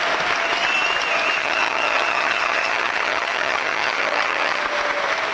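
Theatre audience applauding a curtain call: dense, steady clapping throughout.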